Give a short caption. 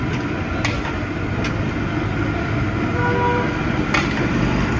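Spinach and moong dal pakodas deep-frying in a large iron kadai of hot oil: a steady sizzle over the low roar of the gas burner beneath. Now and then the perforated metal ladle clicks against the pan.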